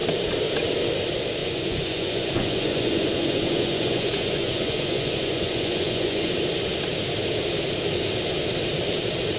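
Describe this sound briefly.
Steady rush of airflow around an unpowered Swift rigid-wing hang glider in flight, a windy hiss that swells and eases slightly, with a few faint clicks.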